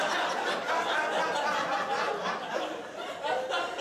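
Audience laughing and chuckling at a joke, dying down near the end.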